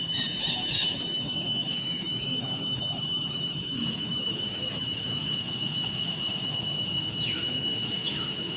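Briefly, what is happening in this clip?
Steady high-pitched insect chorus, several constant tones held without a break.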